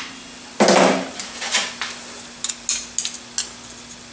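A hammer blow on the bent steel power-feed shaft clamped in a bench vise, struck to take out the last slight bend, lands about a second in with a short metallic ring. A few lighter knocks and small metal clicks follow as the tools are handled.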